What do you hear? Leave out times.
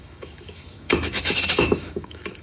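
Neway valve seat cutter turned by hand on its pilot, scraping around a valve seat in a few short, uneven strokes with small clicks: the first 45-degree cut, cleaning up the seat.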